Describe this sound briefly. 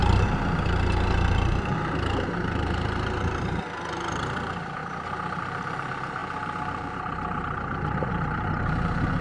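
Kubota M6040SU tractor's four-cylinder diesel engine running steadily while its front blade pushes soil and brush.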